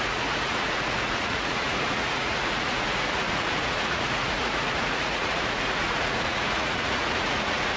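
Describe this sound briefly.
Waterfall: a steady, even rush of falling water, more hiss than rumble.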